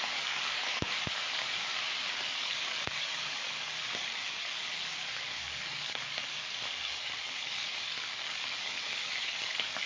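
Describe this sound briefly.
Marinated pork belly slices hitting hot oil in a wok and deep-frying.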